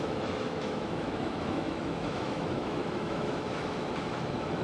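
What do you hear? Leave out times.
Nonwoven needle-punching production line machinery running: a loud, steady mechanical noise made of a fast, even clatter over a steady mid-pitched hum.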